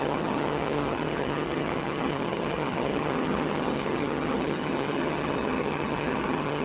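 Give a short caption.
Pratt & Whitney F117-PW-100 turbofan engines of a C-17 Globemaster III running steadily on a cold-weather start at −20 °C: a loud, even rumble with a faint high whine over it.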